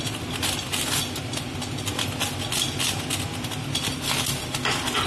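Cooking oil heating in a wok, giving off small irregular crackles and pops over a faint steady hiss as it comes up to frying heat.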